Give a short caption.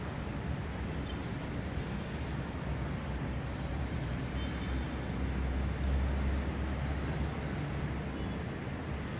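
Steady city traffic noise from a congested multi-lane road: a low, continuous rumble of engines and tyres, with a few faint horn toots.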